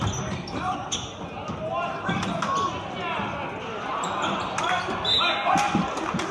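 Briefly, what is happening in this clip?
A basketball being dribbled on a hardwood gym floor during play, repeated bounces echoing in the gym, under a steady background of crowd and player voices.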